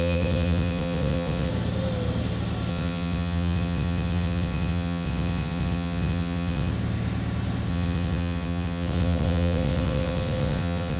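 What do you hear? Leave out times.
Diesel engines of a Caterpillar 340D hydraulic excavator and the dump truck it is loading, running steadily with a deep hum. A whining tone comes and goes as the excavator works.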